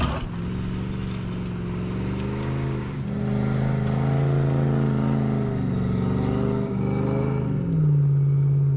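Car engine working hard under load while pulling a heavy weight uphill. Its pitch sags about three seconds in, climbs again, then drops near the end as it eases off.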